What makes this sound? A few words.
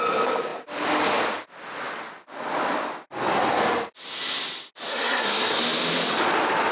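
ambient noise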